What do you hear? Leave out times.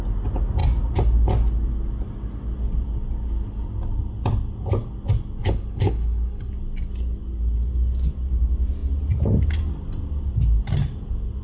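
Scattered light clicks and taps of a small Phillips screwdriver and tiny screws as screws are taken out of a phone's internal metal shield and set down on a rubber mat, over a faint steady hum.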